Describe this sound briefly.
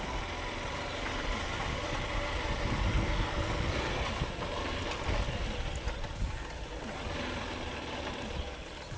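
Motorcycle engine running as the bike rides slowly along a rough dirt road, with low rumbling wind on the microphone.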